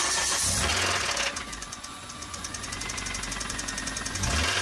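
Toyota 2ZZ four-cylinder engine running with a fast metallic ticking and clattering, revved up briefly twice, about half a second in and again near the end. The noise is the sign of a failed crankshaft bearing.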